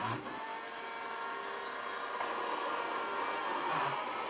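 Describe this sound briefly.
Dyson DC37 canister vacuum cleaner switched on.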